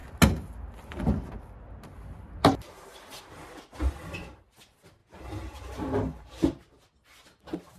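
A heavy wooden slab being handled and set onto wooden trestle bases: a series of irregular wooden knocks and thumps with scraping and shuffling between them, ending abruptly near the end.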